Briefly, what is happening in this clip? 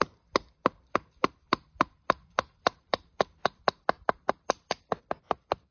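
A wooden branch used as a baton knocking on the spine of a fixed-blade knife (Halfbreed Blades ERK-01), driving it down through a wet pine stake to split it.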